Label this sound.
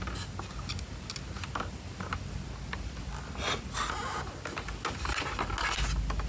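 plastic spatula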